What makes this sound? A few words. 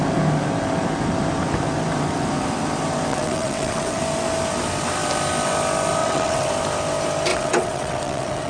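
motor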